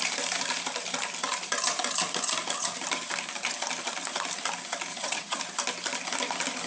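Wire whisk rapidly beating eggs, oil, sugar and salt in a stainless steel bowl, the wires clicking and scraping steadily against the metal.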